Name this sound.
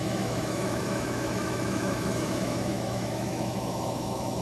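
heat gun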